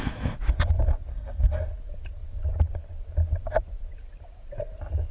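Underwater camera audio: a muffled low rumble of water moving around the submerged housing, with scattered clicks and knocks and a short hissing rush at the start.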